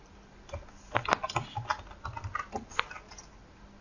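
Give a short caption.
Typing on a computer keyboard: irregular runs of quick keystroke clicks with short pauses between them.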